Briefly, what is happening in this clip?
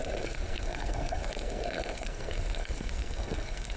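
Underwater water noise picked up by a submerged camera.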